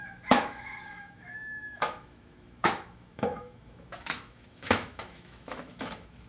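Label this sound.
rooster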